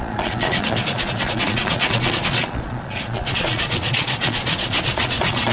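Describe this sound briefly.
Sandpaper rubbed quickly back and forth over a brass key blank held in an impressioning handle, smoothing the filed cuts.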